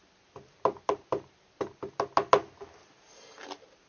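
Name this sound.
ink pad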